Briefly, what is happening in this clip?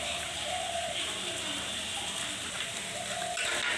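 Rice-flour dough being kneaded and pressed by hand on a plate.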